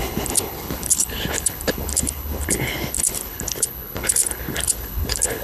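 Footsteps walking on a dry dirt forest path: a run of light, sharp crunches and clicks, a few a second, over a faint low rumble.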